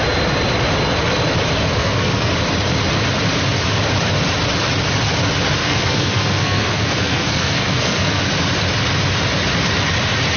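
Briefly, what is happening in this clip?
A long freight train of hopper wagons rolling past close by: a steady, loud rolling noise of steel wheels on the rails.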